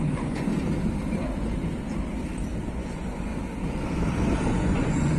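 Diesel trucks passing close by: engine rumble and tyre noise, with wind buffeting the microphone. Over the last couple of seconds a steady engine note comes in as a cab-over tractor unit pulls a container trailer past.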